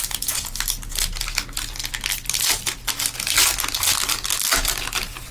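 Foil wrapper of a 2021 Panini Elite Extra Edition baseball card pack being torn open and crinkled by hand: a steady run of crackles, with several louder rips in the second half.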